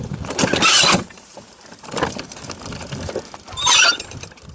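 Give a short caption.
Pedal kart with air-filled tyres rolling over a rutted dirt track, its wheels and frame rattling.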